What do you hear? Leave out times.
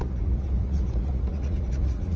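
Stylus writing on a tablet screen.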